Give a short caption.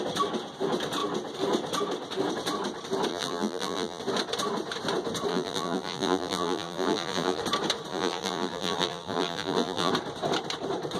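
Old 28 HP black desi stationary engine, a Ruston Hornsby-type single-cylinder diesel, running steadily with a rhythmic chug. It is under load, driving a stone flour mill through flat belts and a line shaft.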